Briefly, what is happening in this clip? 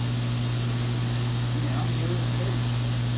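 A steady low electrical hum with a faint higher overtone and a hiss underneath, with faint voices in the background.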